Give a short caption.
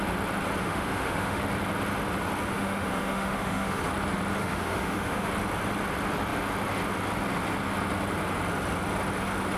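Diamond DA42 twin-engine aircraft heard from inside the cabin on final approach: the engines and propellers make a steady, unchanging drone with a low hum, over a constant rush of noise.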